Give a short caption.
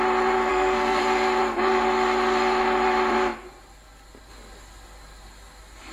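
Sound module of an LGB North Pole Express model steam locomotive playing its steam whistle.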